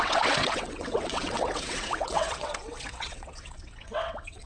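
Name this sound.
water splash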